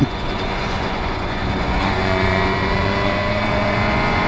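Simson moped's single-cylinder two-stroke engine running while riding, under heavy wind and road noise; about two seconds in its tone comes through more clearly and rises gently.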